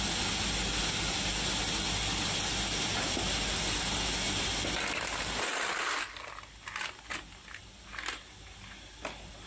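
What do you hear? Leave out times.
Steady machine hum and hiss from a running 5-ton-per-day tube ice machine, with ice cubes shifting as a hand stirs the pile.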